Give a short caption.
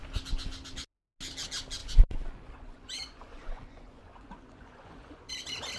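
Parrots yelling in several bouts of loud, repeated calls.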